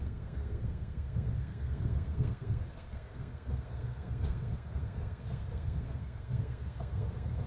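Passenger train coach running along the line, heard from its open doorway: a steady low rumble of wheels on rails with a few faint clicks.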